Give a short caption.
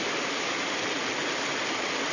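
Stream water running steadily over rocks and a small cascade.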